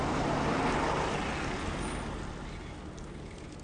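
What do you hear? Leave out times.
A minibus driving past.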